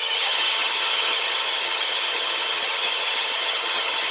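Fast-forwarded, sped-up audio: a steady, high hissing rush with a faint steady whine. It starts and stops abruptly.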